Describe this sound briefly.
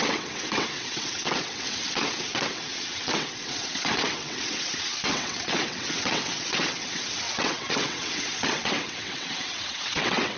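Aerial fireworks display.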